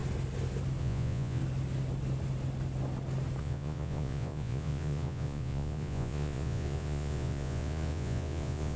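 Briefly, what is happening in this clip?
Passenger speedboat running at speed: a steady engine drone under the rush of wind and churning wake water.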